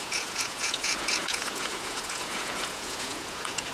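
Light clicking from the greased gearbox gears of a Black & Decker DNJ 62 drill being turned by hand. There is a quick run of small clicks in the first second and a half and a couple more near the end.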